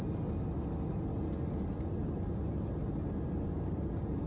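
Airliner cabin noise heard from a window seat: a loud, steady low rumble of the jet engines and the aircraft rolling along the ground.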